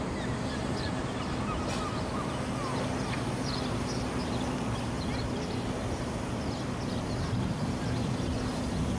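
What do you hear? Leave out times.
Birds calling in short, repeated high calls over a steady low mechanical hum.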